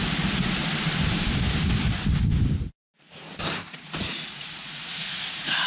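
Strong wind gusting on the microphone: a low, uneven rumble that rises and falls for about three seconds and stops abruptly. After a moment of silence comes a much quieter steady outdoor hiss with two soft knocks.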